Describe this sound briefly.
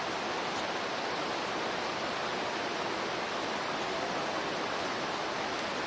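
Steady, even rushing noise that holds at one level throughout.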